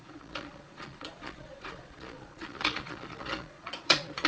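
Small irregular clicks and taps of a screwdriver and fingers working plastic parts and a switch inside an opened Nerf blaster shell, with a sharper click about four seconds in.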